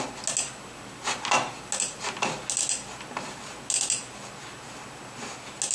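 Clicks of a computer mouse and keyboard in scattered small clusters, several of them quick double clicks, with a lull before a last pair near the end.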